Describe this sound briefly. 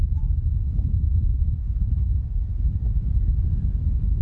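A few light metallic clicks of flight-harness fittings being handled.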